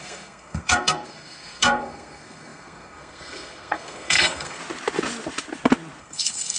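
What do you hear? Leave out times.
Sausage slices sizzling in a hot frying pan on a stove.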